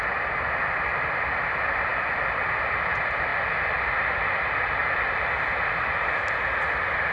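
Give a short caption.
Avro Vulcan's Rolls-Royce Olympus turbojet engines running on a ground engine test.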